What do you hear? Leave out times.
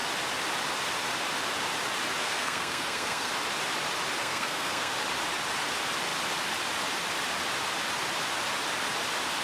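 Steady rain falling on a forest path, an even hiss.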